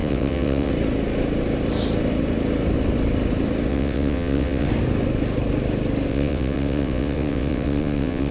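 Motorcycle engine running at a steady speed while riding, with a steady rush of wind and road noise.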